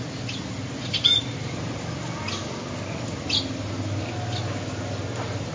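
Short, sharp bird chirps at irregular intervals of about a second, over a steady low background hum.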